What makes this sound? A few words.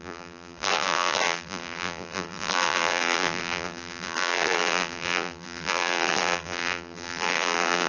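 knife cutting foam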